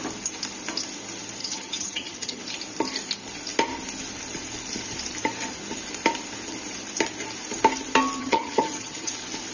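Chopped shallots and greens sizzling in hot coconut oil in a wide metal pan. A wooden spoon stirs them, scraping and tapping against the pan with many short strokes over a steady hiss.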